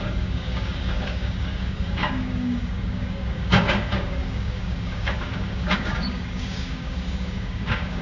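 Crawler bulldozer at work: a steady low diesel engine rumble with occasional sharp metallic clanks and squeaks from the tracks and blade on rock. The loudest clank comes about four seconds in.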